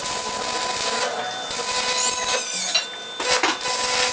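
Stick (arc) welding: the electrode's arc crackling and sizzling against the steel of the vise's lead screw nut, with a couple of brief breaks and a faint steady tone underneath.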